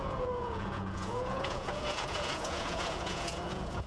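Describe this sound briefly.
Mitsubishi Lancer Evolution VIII rally car driven hard, heard from inside the cabin: the turbocharged 2.0-litre four-cylinder's note rises and falls with the revs over constant road and drivetrain noise.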